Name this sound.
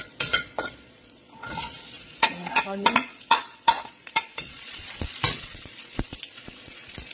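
wok stir-frying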